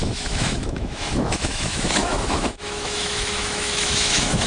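Wind rushing over the microphone, with the scrape and hiss of a snowboard sliding on snow and a faint steady hum in two stretches.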